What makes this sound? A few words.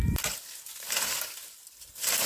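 dry branches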